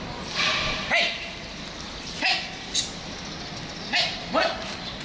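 A pitbull giving about five short, high yelps, each rising quickly in pitch, spread over a few seconds.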